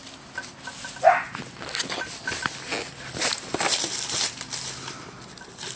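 A dog rummaging in dry leaves and nosing an aluminium beer can: irregular crackling of the leaves, scrapes and light knocks of the can, and paw steps. A brief squeak that rises in pitch about a second in is the loudest sound.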